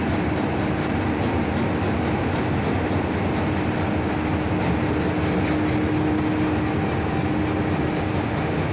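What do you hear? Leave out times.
Steady mechanical hum and rumble with a held low tone, unchanging throughout.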